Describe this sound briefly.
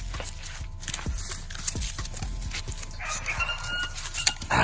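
A young pit bull tugging at a furry lure on a rope, with scuffing and clicks over dry leaves and grass.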